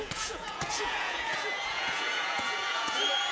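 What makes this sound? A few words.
crowd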